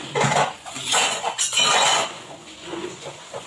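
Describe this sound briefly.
Steel kitchen utensils and tumblers clinking and clattering as they are handled on the counter by the sink.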